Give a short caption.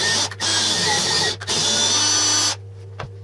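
Cordless drill boring into a small wooden block, run in about six short bursts with brief pauses.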